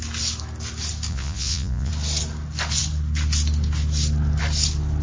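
Short hand broom sweeping fallen leaves across brick paving: quick swishing strokes, about two a second, over a steady low hum.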